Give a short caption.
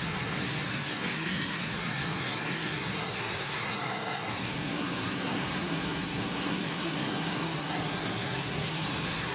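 Cessna 172's single piston engine and propeller droning steadily in flight, heard from inside the cabin, with rushing airflow noise over it.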